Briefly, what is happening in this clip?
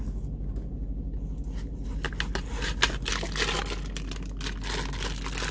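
Plastic vacuum-pack bag crinkling and crackling as hands tear it open and slide a seasoned pork shoulder roast out of it into a slow cooker crock.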